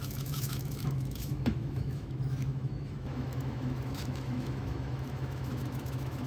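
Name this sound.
scratching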